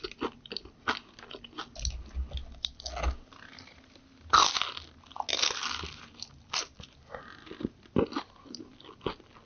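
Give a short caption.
Close-miked eating of McDonald's sweets: repeated crisp bites and wet chewing.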